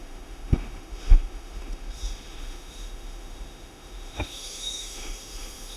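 Spinning reel's drag buzzing as a big fish strips line off it, starting a little over one and a half seconds in and growing stronger later on. A few sharp knocks come before it; the loudest is about a second in.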